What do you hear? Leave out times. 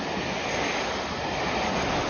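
Steam-hauled passenger train passing at speed.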